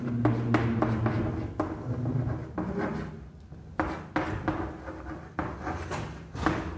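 Chalk writing on a chalkboard: irregular scratches and taps of the chalk as a word is written out, with a brief pause about two and a half seconds in.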